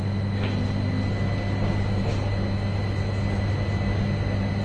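AnsaldoBreda tram's variable-frequency traction drive and running gear heard from the driver's cab at a steady speed: a constant low hum with a faint steady high whine over the rumble of wheels on rail.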